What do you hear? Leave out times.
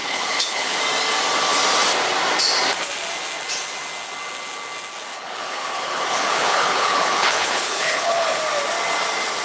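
Steel pipe being fitted up and MIG welded: metal clinks and knocks on the pipe and pipe stands, with stretches of welding-arc crackle.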